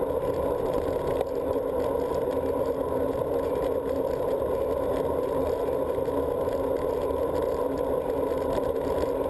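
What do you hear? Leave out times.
Steady rush of wind and road buzz from a road bike rolling at speed along a paved bridge path, heard through a handlebar-mounted GoPro camera.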